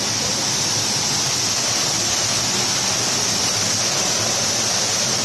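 Millomeris waterfall, a tall narrow fall dropping into a rock pool, rushing steadily and loudly.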